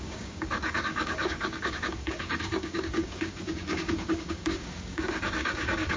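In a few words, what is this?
brush handle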